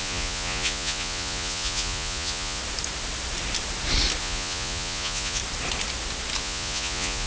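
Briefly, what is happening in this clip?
Computer keyboard keys and mouse buttons clicking faintly and irregularly as Blender shortcuts are entered.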